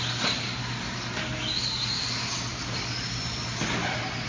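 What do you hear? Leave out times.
Electric 1/10 RC buggies running on an indoor dirt track, their brushless motors whining and rising in pitch each time they accelerate out of a corner.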